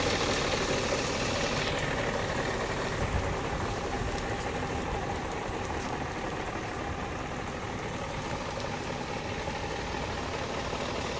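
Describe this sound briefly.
Isuzu ELF truck's diesel engine idling steadily.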